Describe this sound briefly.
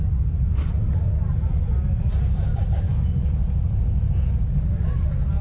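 Steady low rumble of street traffic on a wet road, with people's voices faintly in the background.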